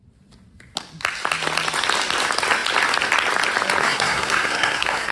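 Audience applause, breaking out suddenly about half a second in after a brief near-silent pause, then many hands clapping steadily.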